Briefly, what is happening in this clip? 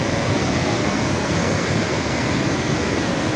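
Muddy floodwater laden with rock and debris rushing in a steady, unbroken roar of churning water.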